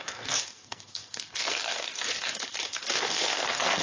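Plastic trading card pack wrapper crinkling as it is handled and torn open: a few scattered crackles at first, then dense, loud crinkling from about one and a half seconds in.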